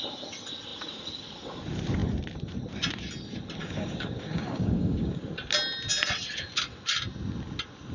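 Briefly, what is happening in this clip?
Propane burner under a Skottle cooking disc hissing steadily.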